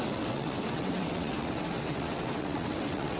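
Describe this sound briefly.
Heavy diesel machinery running steadily: the engines of a Hino 500 concrete mixer truck and a Sany SR 150C piling rig, while concrete is discharged down a tremie pipe.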